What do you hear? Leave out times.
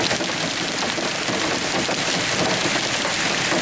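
Hail and heavy rain pelting down as a dense, steady hiss and patter.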